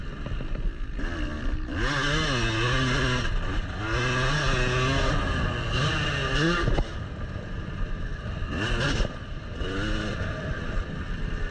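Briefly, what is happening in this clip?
Yamaha motocross bike's engine, recorded close up from the bike, revving up and down again and again as it is ridden hard.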